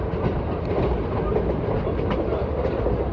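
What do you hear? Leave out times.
ICF passenger coach running at speed, heard from onboard: a steady rumble of steel wheels on rail with irregular sharp clacks and knocks as the wheels cross rail joints.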